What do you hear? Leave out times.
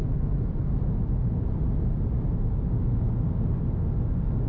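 Cupra Ateca 2.0 TSI (turbocharged four-cylinder) at high autobahn speed, heard inside the cabin: a steady roar of wind and tyres under the engine's drone.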